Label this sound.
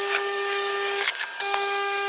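heat gun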